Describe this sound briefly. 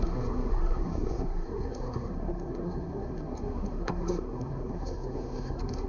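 Land Rover Discovery 4 crawling in low range over a rutted, muddy track, heard from inside the cabin: a steady low engine drone with a few sharp clicks and knocks from the bumps.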